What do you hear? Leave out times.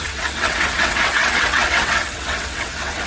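Kitchen faucet running into a bowl of dried red kidney beans as they are washed by hand.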